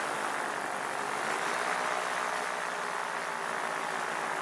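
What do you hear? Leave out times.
Paramotor engine and propeller running in flight.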